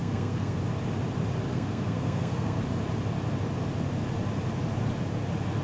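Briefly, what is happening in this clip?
Steady low drone of the ferry Aogashima Maru's engines, heard on deck, with a constant rush of wind and sea over it.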